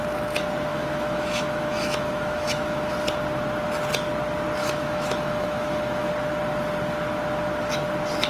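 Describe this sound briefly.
Whittling knife taking small cuts in a wooden carving: scattered light clicks and scrapes as the blade shaves chips, in short runs with pauses, over a steady background hum with one constant tone.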